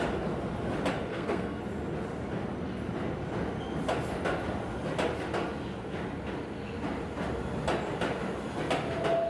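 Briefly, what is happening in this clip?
New York City subway train pulling into the station and slowing to a stop, its wheels clattering with sharp clacks over the rail joints.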